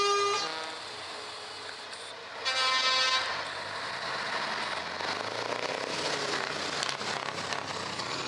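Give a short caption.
Scania V8 truck with an open exhaust running as it pulls slowly past.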